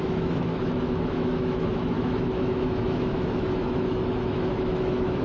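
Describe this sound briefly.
Steady road noise inside a car at highway speed: an even rumble of tyres on the road with a constant, unchanging drone from the drivetrain.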